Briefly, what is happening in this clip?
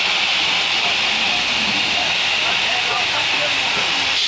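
Steam locomotive 78018, a BR Standard Class 2MT, hissing steam as it draws in.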